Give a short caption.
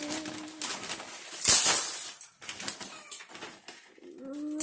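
Handfuls of dried mealworms mixed with oyster shells are scooped by hand out of a plastic feed bag and dropped into a tub.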